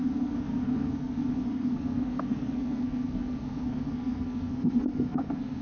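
Vehicle engine running at a steady, unchanging pitch as a low hum, with a few short sharp knocks about five seconds in.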